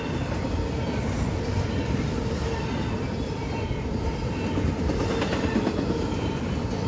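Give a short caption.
Double-stack intermodal freight cars rolling past at speed: a steady rumble and clatter of steel wheels on rail, with repeated sharp clicks as the wheels pass over the rail joints.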